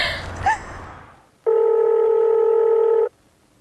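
Telephone ringback tone: one steady ring of about a second and a half, starting and stopping abruptly partway through, as an outgoing call rings on the other end.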